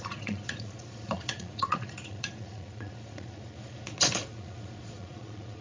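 Light clicks and taps from handling painting tools, such as a brush against a paint tray or jar, with one louder clack about four seconds in. A steady low electrical hum sits under it.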